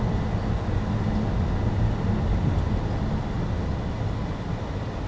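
Car engine and tyre noise heard from inside the cabin: a steady low rumble that eases slightly toward the end.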